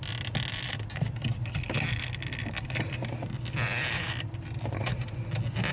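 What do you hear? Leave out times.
Rubber pedal cover being pried off a car's brake pedal by hand: scraping and creaking of rubber against the metal pedal, with scattered sharp clicks, over a steady low hum.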